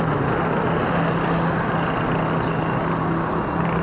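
A motor running steadily, heard as a low hum over a wash of outdoor traffic-like background noise.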